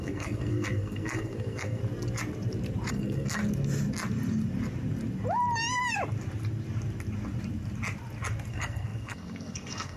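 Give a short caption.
Kitten chewing steamed shark meat: a run of small wet clicks and smacks as the sticky flesh clings to its mouth.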